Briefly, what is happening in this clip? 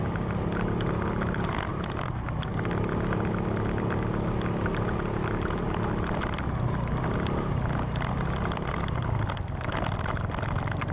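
Motorcycle engine running at low, steady revs, with crackling on the microphone.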